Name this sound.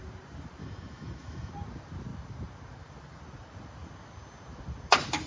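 grille clip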